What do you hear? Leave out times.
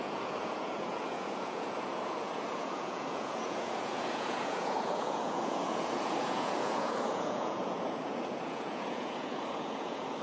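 Steady road traffic noise from a queue of cars, vans and a lorry in a street, rising in a few swells as vehicles pull away and pass.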